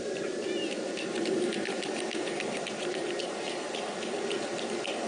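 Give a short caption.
Distant jet engines of an Airbus A321-200 running at low power on the runway, a steady low hum.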